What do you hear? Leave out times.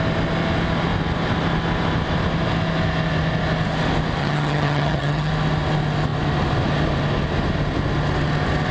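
BMW K1300R inline-four motorcycle engine running at a steady cruise.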